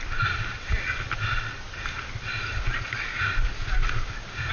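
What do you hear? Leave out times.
Indistinct, muffled voices in short bursts, with the low rumble and occasional knocks of a helmet-mounted camera moving.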